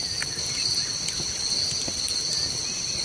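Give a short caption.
Crickets chirping in a steady, evenly pulsing chorus, with a campfire's burning embers giving scattered sharp crackles and pops.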